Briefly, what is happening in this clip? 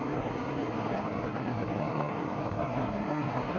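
The right engine of an Ilyushin Il-14, an ASh-82T fourteen-cylinder radial, running steadily with its propeller turning. This is a ground run-up to check the engine after its oil cooler was replaced.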